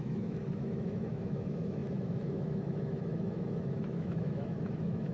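A small airliner's engines running while it taxis, heard inside the cabin as a loud, steady drone with a faint steady hum above it.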